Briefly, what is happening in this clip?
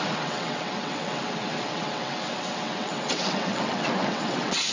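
Steady mechanical hum of a press brake and shop machinery, with sharp metallic clicks and clanks several times as a robot arm handles sheet-metal parts.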